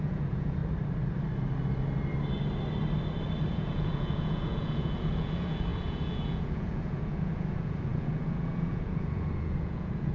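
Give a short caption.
Motor vehicle engine running steadily on the road with wind noise.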